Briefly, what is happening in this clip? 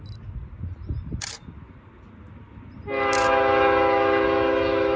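Approaching freight train's low rumble, with a steady high ringing tone for the first two-thirds.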